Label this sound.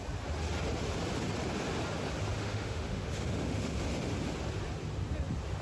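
ocean waves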